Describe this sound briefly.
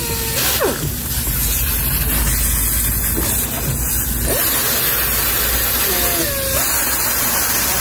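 Steady hiss of a small air-powered sander scuffing the paint off around a crack in a plastic car bumper.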